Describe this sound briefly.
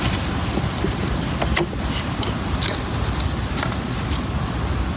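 Scattered light clicks and metallic clinks of a small bolt and a saw blade being handled and fitted into the slotted end of an ash buck-saw strut.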